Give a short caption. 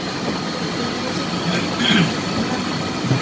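Cabin of an MTR West Rail Line C-Train standing at a platform with its doors shut: a steady hum from the train's onboard equipment with a few steady high whining tones, and faint passenger voices.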